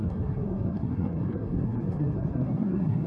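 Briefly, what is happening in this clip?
Steady cabin noise of an Airbus A350-XWB airliner in flight: an even rushing roar of airflow and engines with a low drone underneath.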